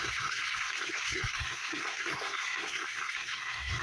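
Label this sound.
water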